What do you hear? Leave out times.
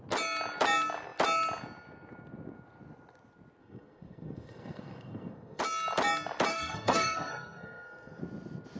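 Sig P6 (P225) 9mm pistol fired in quick strings.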